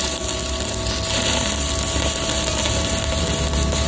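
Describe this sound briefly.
Stick welding with a 2.5 mm E6013 rod on a Weweld ARC 220 inverter welder.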